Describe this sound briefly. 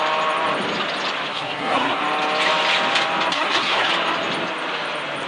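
Ford Fiesta R1 rally car's engine pulling hard as heard inside the cabin, its revs climbing slowly.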